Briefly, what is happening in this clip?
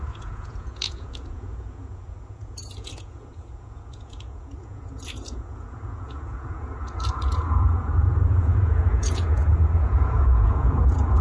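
Small metal-and-plastic multimeter test-lead accessories (crocodile clips, probe pin tips, spade lugs) clicking and clinking as they are handled and gathered in a palm. There are about nine separate sharp clicks.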